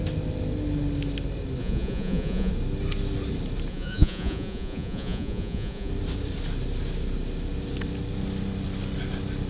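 Interior running noise of a Class 172 diesel multiple unit on the move: a steady engine and rail hum whose pitch shifts about one and a half to two and a half seconds in, with a single sharp click about four seconds in.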